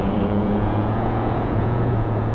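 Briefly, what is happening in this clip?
Yamaha XSR900's inline-three engine running under load, its pitch rising as it accelerates, with wind rushing over the helmet microphone.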